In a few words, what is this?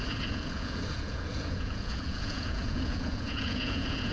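wind noise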